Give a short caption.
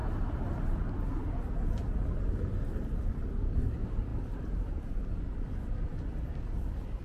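Street ambience: a steady low rumble of town traffic, with passers-by talking indistinctly and a few light clicks.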